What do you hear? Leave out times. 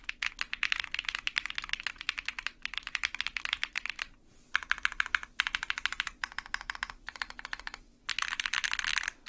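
Custom OwLab Mr Suit TKL mechanical keyboard with Krytox-lubed Zaku switches, a POM plate, PE foam and plate foam, and GMK keycaps, being typed on at a fast steady pace: a dense run of keystrokes with a few brief pauses. The PE foam gives the board its marble-like thock.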